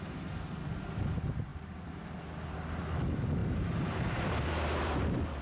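Road traffic passing close by, a low engine drone that swells for a couple of seconds and drops away near the end, with wind buffeting the microphone.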